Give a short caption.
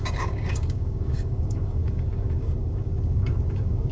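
A person chewing a mouthful of blueberry pie, with scattered faint clicks of a plastic fork on a foam takeout container, over a steady low hum in a car's cabin.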